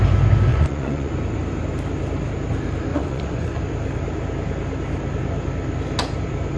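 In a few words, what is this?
engine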